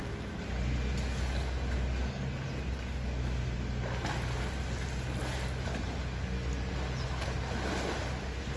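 Water splashing and sloshing as polar bear cubs swim and tussle in a pool, with a few short splashes over a steady low rumble.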